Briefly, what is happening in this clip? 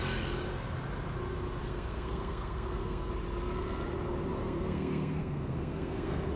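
A motorcycle being ridden along a road: its engine runs steadily under a dense low rumble of wind and road noise, with the engine note rising and falling a few times as the throttle changes, and passing traffic around it.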